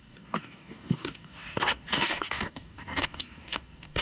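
Tweezers tapping and clicking against a clear plastic container while picking up small stickers: a string of sharp, separate clicks, thicker around the middle with a short rustle.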